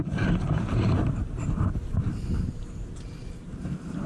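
Wind buffeting the camera microphone in gusts, a rough, uneven rumble that comes in suddenly, is loudest in the first two seconds and eases off after about three.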